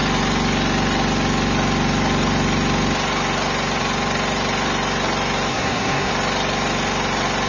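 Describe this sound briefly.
Sakura Storm D9000E generator's engine running steadily under load from a load bank, a continuous drone.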